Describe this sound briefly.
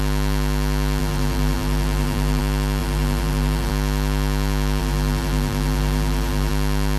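A steady low buzzing hum, unchanging in pitch and level throughout.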